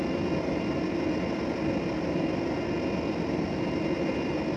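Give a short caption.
A ship's machinery and ventilation droning steadily, with a few faint high steady tones over the drone.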